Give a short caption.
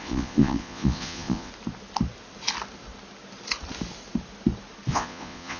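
Silicone spatula folding and scraping a thick cream in a glass mixing bowl: a string of soft, irregular thumps and squelches, with a few light clicks of the spatula against the glass.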